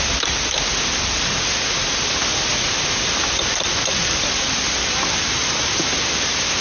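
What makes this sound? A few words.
camper door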